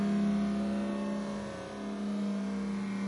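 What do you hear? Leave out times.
Toyota Land Cruiser 80 engine held at high, steady revs as it pushes through soft peat with its wheels spinning and throwing mud. In this bog only high revs keep it moving.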